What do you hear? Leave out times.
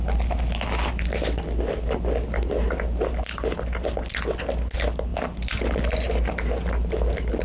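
Close-miked biting and chewing of a filled macaron (ddungcaron).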